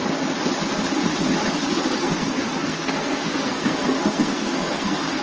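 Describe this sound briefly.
Steady outdoor background hiss by a still lake.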